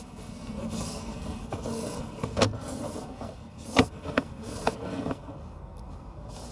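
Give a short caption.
Sewer inspection camera's push cable being pulled back out of the line and fed onto its reel: a steady rubbing rumble with a faint hum and frequent sharp clicks and knocks.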